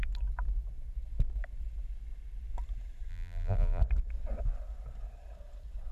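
Water rumbling around a submerged camera, a steady low churn with scattered sharp clicks and ticks and a patch of hiss through the middle.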